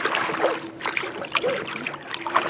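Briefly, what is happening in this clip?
Wooden oars of a small rowboat pulling through the water.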